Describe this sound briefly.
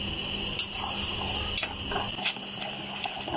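Metal spoon stirring thick tamarind chutney in a stainless steel pot, with scattered clinks and scrapes against the pot's sides, over a steady high whine.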